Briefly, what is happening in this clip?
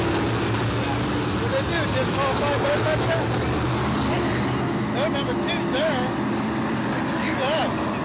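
Modified race cars' engines running at racing speed around an oval track, a loud, continuous engine sound that swells a little as the pack comes past, heard from the grandstand with indistinct spectator voices mixed in.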